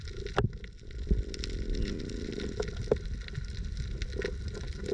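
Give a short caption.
Muffled underwater sound through a camera's waterproof housing: a steady rush and gurgle of water with many scattered sharp clicks and knocks.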